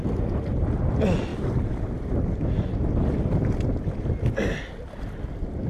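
Strong wind buffeting the microphone in a steady low rumble, with choppy lake waves washing against shoreline rocks underneath.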